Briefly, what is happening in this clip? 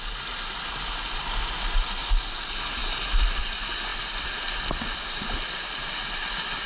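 Fast mountain creek rushing over boulders and small plunges, a steady water noise.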